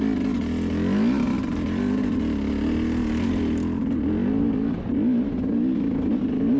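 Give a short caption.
Enduro dirt-bike engine running steadily under load while ridden.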